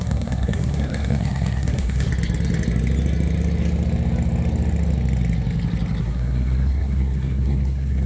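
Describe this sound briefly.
Bagger motorcycle's engine running at idle, a steady low rumble whose pitch shifts slightly a few times.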